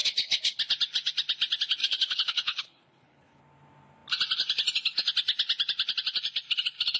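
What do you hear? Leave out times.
Sparrows giving rapid, dense strings of sharp chirps, the agitated calling of fighting sparrows.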